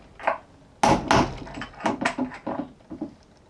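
Light hammer taps, about ten, on a metal punch set against a wheel bearing, knocking the bearing out of a solid-core wheel's hub. The taps come irregularly at first and fall into a steadier rhythm near the end.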